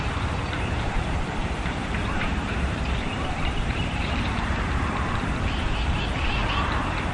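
Outdoor ambience: scattered short bird calls over a steady low rumble.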